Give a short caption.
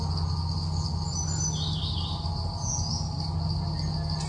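Forest ambience: a steady, high-pitched insect drone with scattered short bird chirps, over a low steady hum.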